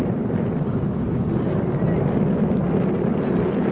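Wind buffeting the camera microphone, a steady low rumble, with a murmur of crowd voices beneath it.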